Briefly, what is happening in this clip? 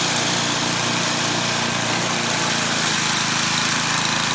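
Single-cylinder gas snowblower engine running steadily under load while the auger chews into a heavy snowbank and the chute throws snow, with a steady hiss of snow over the engine note.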